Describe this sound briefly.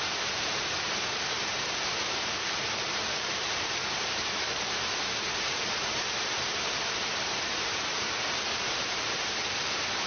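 Two-tiered waterfall, its falling water making a loud, steady, even rush.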